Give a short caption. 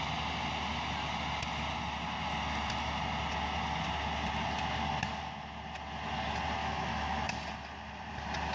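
Bobcat skid-steer's diesel engine running while the fireworks strapped to it fire, giving many sharp pops and crackles over a steady hiss.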